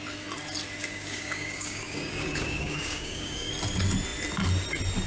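A person chewing french fries, with soft wet mouth sounds and smacks, heaviest about three and a half seconds in. A faint high tone rises slowly in pitch behind it.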